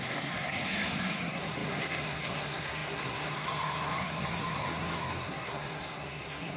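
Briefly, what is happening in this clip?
Concrete mixer truck's diesel engine running, its low hum stepping up and down in pitch several times.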